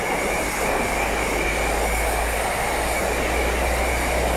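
Self-service car wash pressure-washer wand spraying a high-pressure jet of water onto muddy riding boots: a steady hiss of spray with a steady high whine and a low hum underneath.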